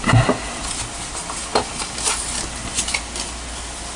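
Trading cards and plastic binder pages being handled: a knock near the start, then a few light clicks, over a steady low hum.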